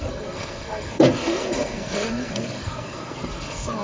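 A single sharp knock about a second in, over faint low murmuring.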